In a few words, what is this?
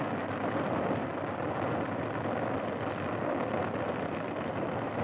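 fireworks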